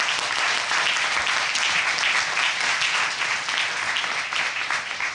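Studio audience applauding, a dense patter of many hands clapping that eases off near the end.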